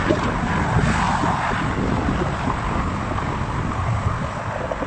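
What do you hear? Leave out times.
Wind buffeting the microphone over the steady rush of car traffic passing on the adjacent roadway.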